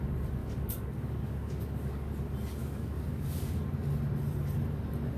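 Steady low hum, with a few faint rustles of a silk saree being handled, about half a second in and near the middle.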